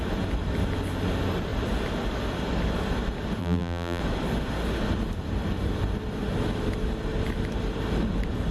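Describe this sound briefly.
Steady road noise inside a moving car: low tyre and engine rumble, with a faint whine that comes and goes.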